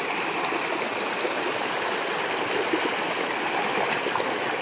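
Shallow rocky stream rushing steadily, water pouring over the rocks.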